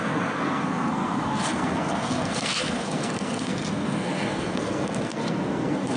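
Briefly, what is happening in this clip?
Steady outdoor rumble and hiss.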